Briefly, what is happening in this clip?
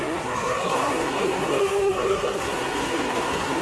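Seibu Ikebukuro Line electric commuter trains passing close by, their wheels running on the rails.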